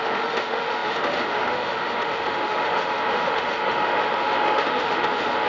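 Emergency Alert System attention signal: the steady two-tone alert (about 853 and 960 Hz) held without a break, marking the start of a Required Monthly Test. It is heard off AM broadcast through a Sangean alert radio's speaker, with hiss and static underneath.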